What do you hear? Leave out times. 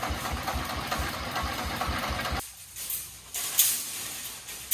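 Single-cylinder diesel engine of a three-wheeled công nông farm truck running with an even, rapid beat.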